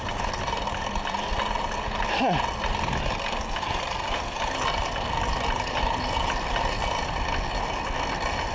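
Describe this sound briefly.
Steady wind and road noise on the microphone of a road bike riding along a paved road, a constant low rush. Three short, falling whistle-like sounds come through it.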